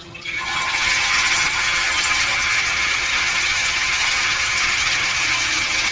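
Spoonfuls of pumpkin fritter batter sizzling in hot oil in a frying pan. The hiss starts about half a second in as the first spoonful drops into the oil, then holds steady.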